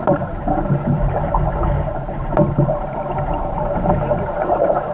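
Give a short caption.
Corsair F-24 MKII trimaran sailing fast in a strong breeze: a steady rush of water along the hulls with a constant hum under it, broken by frequent irregular knocks and slaps as the boat bangs through the chop.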